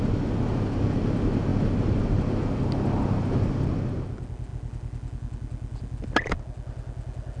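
2013 Honda CB500X parallel-twin with a Staintune exhaust, riding along with road and wind noise over the engine. About halfway through, the noise falls away and the engine settles to low revs with evenly spaced exhaust pulses.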